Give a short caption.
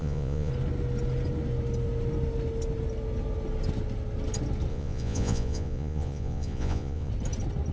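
A vehicle running steadily, a low hum with a steady whine above it, with scattered light ticks.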